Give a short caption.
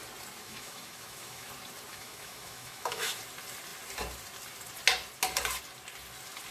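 Sliced onions, tomato and bell peppers sizzling steadily as they fry in a pan.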